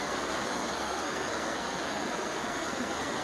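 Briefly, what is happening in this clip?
Small creek rushing and splashing over rocks in a steady cascade of white water.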